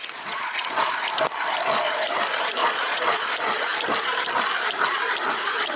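Ice auger boring a hole through river ice: continuous grinding and crunching of the blades in the ice, with crackling chips and water, starting about half a second in.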